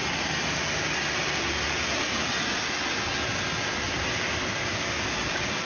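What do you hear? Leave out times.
Car-wash pressure washer spraying a high-pressure water jet.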